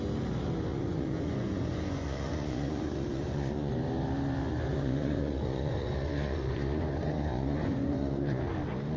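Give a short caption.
Pit bike engines racing, heard from a helmet camera on one of the bikes, the engine pitch rising and falling over and over as the riders throttle up and back off through the turns and jumps.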